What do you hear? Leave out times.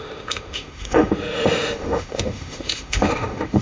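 Brass wool being packed into a small brass fitting with a thin metal rod: scratchy rustling of the wire wool with light metallic clicks and scrapes.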